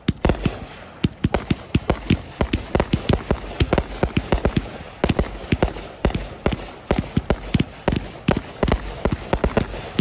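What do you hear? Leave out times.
Sky Bacon 1500-Gram Finale, three 500-gram fireworks cakes firing together.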